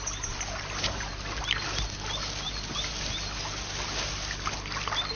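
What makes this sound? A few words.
water, birds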